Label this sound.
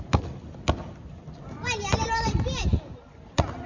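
skateboard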